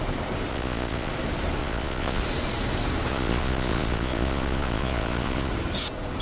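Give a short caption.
Keifuku city bus running at low speed, engine and road noise steady.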